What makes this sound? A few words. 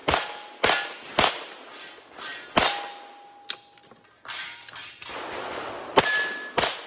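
gunfire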